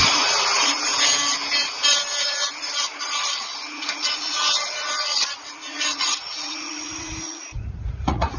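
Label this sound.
rotary tool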